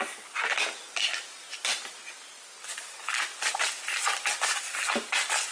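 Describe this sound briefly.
A deck of oracle cards being shuffled by hand.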